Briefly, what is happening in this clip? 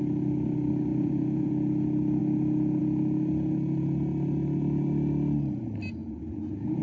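Motorcycle engine running under steady throttle at cruising speed.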